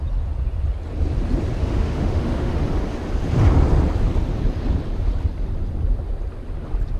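Wind buffeting the microphone over small waves washing at the shoreline, with a louder rush about three and a half seconds in.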